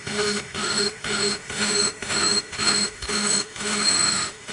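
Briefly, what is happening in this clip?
Cordless rotary tool on a flex shaft running steadily, its carbide burr grinding the port of a Predator 212's aluminum cylinder head.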